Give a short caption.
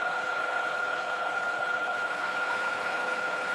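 Metal lathe running with a steady whine while taking a light skim cut along the outside of a 7075-T6 aluminum link bar.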